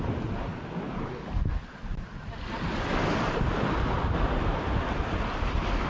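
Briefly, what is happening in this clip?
Small waves breaking and washing up a sandy beach, with wind blowing across the microphone.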